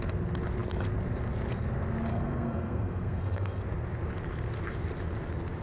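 Grass blades and dry leaves brushing and ticking against a camera strapped to a crawling box turtle, with scattered sharp clicks over a steady low rumble.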